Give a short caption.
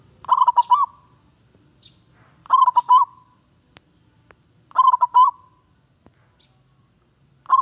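Zebra dove (perkutut) singing its cooing call.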